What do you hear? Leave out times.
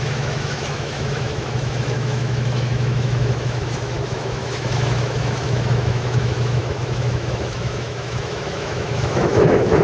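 A small fishing boat's engine drones steadily as it motors out of the harbour, under wind on the microphone and water.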